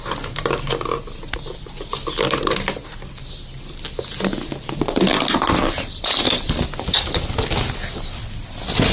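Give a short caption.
A ferret rummaging and playing among its toys: irregular rustling and crinkling of a fabric play tunnel and toys, with scattered light clicks and knocks. The rustling comes in louder spells now and then.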